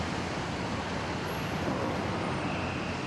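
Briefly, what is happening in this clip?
Steady city traffic on a rain-wet street below, heard as a constant even hiss of tyres and engines.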